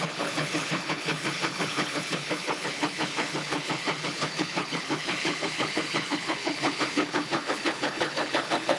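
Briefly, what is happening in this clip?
Steam locomotive BB18¼ 1089, a 4-6-2 Pacific, working hard as it draws near and passes.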